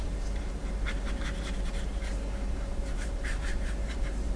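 Small paintbrush stroking and dabbing watercolor paint onto watercolor paper, making soft scratchy strokes in a few short clusters, over a faint steady hum.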